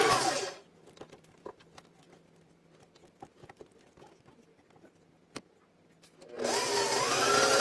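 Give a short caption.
Electric stand mixer with a paddle attachment beating butter and cream cheese. The motor whine rises in pitch.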